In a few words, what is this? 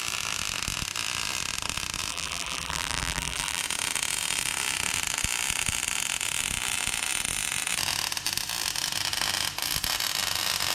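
welder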